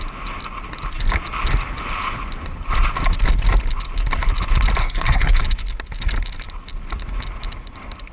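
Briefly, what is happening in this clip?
Mountain bike clattering and rattling over a rocky dirt singletrack descent, with tyre noise on the dirt and a low rumble of wind.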